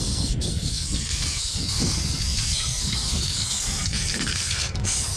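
Aerosol spray paint can hissing as black paint is sprayed in long continuous bursts, the hiss briefly cutting off twice when the nozzle is released. A rough low rumble runs underneath.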